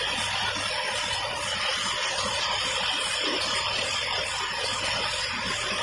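Three-part e-cigarette cap assembly machine running, its vibratory bowl feeders and pneumatic rotary assembly table making a steady, even hissing noise.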